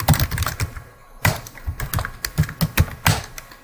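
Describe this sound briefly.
Typing on a computer keyboard in bursts of rapid key clicks, with a few louder single clicks scattered through.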